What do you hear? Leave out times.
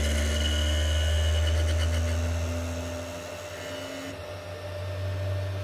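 Anycubic Kobra 3's stepper motors buzzing as the printer shakes its toolhead and bed for its vibration compensation (resonance) test, the tone stepping up in pitch in stages.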